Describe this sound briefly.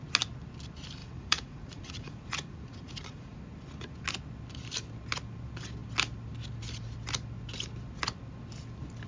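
Baseball trading cards flipped by hand one at a time.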